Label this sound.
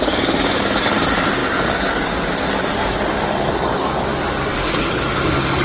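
helicopter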